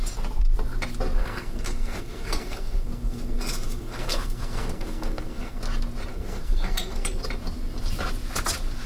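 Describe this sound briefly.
Scattered clicks, taps and light rattles of a plastic power strip, cables and thin wire being handled as the strip is wired up under a desk.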